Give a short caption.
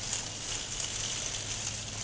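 Metal shopping cart being pushed fast across a smooth store floor, wheels and basket giving a steady rattling clatter.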